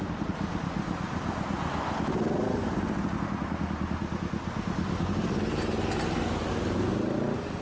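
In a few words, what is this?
car engine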